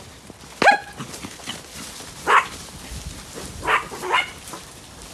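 A dog barking while herding sheep: one sharp, loud bark about half a second in, then a few shorter, quieter barks.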